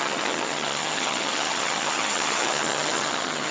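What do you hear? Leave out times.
Small surf breaking and washing up a sandy beach.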